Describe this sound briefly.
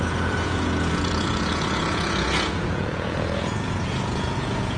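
Steady motor-vehicle engine noise, like nearby road traffic, with a few sharp clicks.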